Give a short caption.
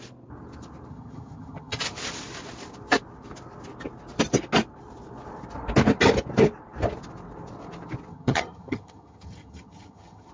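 Kitchen clean-up at a wooden table: leftover khinkali filling scraped off a plate into a plastic tub, scattered knocks and clatter of dishes, and the tabletop being rubbed and wiped by hand.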